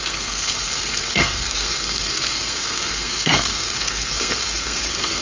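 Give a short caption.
Rohu fish frying in hot oil.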